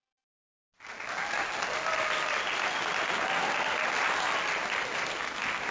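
Applause: many hands clapping together, starting suddenly about half a second in after near silence and tapering off near the end.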